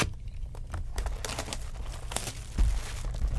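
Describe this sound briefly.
Two low thumps of a card box set on the table.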